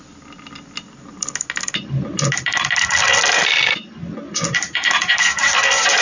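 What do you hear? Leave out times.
Many painted wooden marbles rolling and clattering down wooden marble-run tracks in several dense bursts of rattling clicks.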